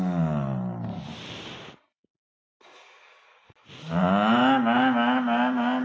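A voice making racing-car engine noises by mouth: a drawn-out vocal drone that slides in pitch for about two seconds and breaks off. It returns about three and a half seconds in, held and wavering, and runs on into the next moment.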